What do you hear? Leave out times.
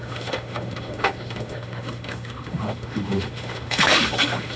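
Water dripping and splashing.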